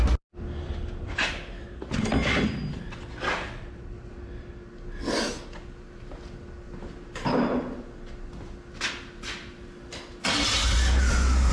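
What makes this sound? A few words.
workshop noise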